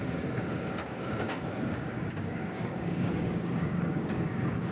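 Steady engine drone on an airport apron, with a low hum that grows louder about three seconds in. A few faint taps sound over it.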